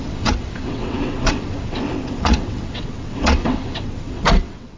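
A clock ticking once a second, with fainter ticks in between, the ticks growing louder toward the end before the sound cuts off into silence.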